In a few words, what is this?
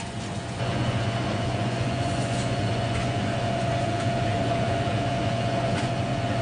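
machine hum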